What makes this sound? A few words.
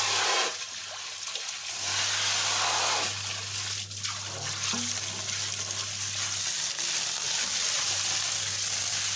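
running water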